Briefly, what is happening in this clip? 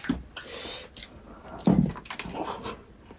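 Chewing, biting and crunching of people eating chicken with their hands.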